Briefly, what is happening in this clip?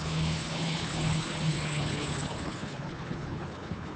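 A motor vehicle passing by.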